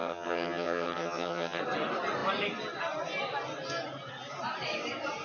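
Many people talking at once: indistinct, overlapping chatter of a room full of students.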